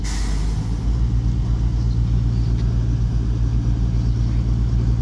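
Virgin Voyager diesel multiple unit's underfloor diesel engines running up as the train pulls away, a steady low hum with a slight pulsing that settles in about half a second in. Just before it, a short burst of hiss.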